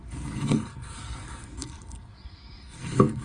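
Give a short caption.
Large kitchen knife slicing raw beef liver on a wooden cutting board: soft, wet cutting sounds, with a sharp knock against the board several times as the blade goes through.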